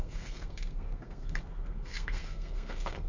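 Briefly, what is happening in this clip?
Hands scooping a gritty mix of river sand and cocopeat and pressing it into a thin plastic tub: irregular scraping, crunching and rustling, over a faint steady low hum.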